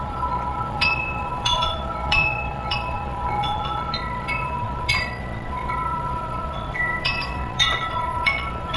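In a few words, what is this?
wind chime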